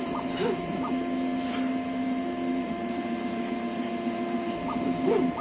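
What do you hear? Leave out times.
Homemade CoreXY conveyor-belt 3D printer printing: its stepper motors whine in tones that shift with each move, over a steady hum. A few brief chirps stand out.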